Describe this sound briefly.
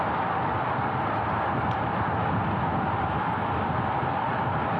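Steady rush of wind on the microphone of a road bike riding fast at about 42 km/h, mixed with tyre noise on asphalt.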